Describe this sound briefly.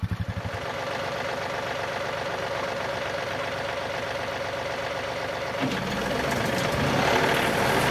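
John Deere 2038R compact tractor's three-cylinder diesel engine running with the rear PTO engaged, driving a Frontier WC1105 wood chipper with no wood being fed.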